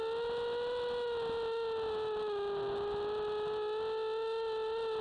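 FPV quadcopter's motors and propellers whining steadily, the pitch sagging and rising slightly with throttle changes and dipping sharply near the end.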